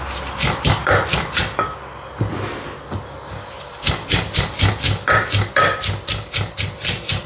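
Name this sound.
mortar and pestle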